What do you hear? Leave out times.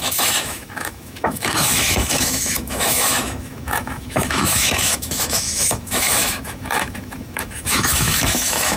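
A K-pop album's packaging and paper contents being handled: faint, irregular rustles, scrapes and light taps of paper and card.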